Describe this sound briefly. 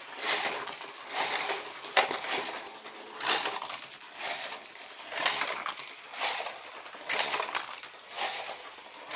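Battery-powered toy race cars, a Hot Wheels Sizzlers and a Corgi Rockets, running laps around a plastic track.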